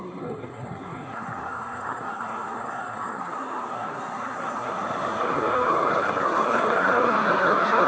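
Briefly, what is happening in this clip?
Narrow-body jet airliner passing.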